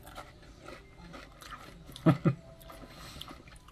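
A person chewing barbecue potato chips, with faint crunches, and two short vocal sounds about two seconds in.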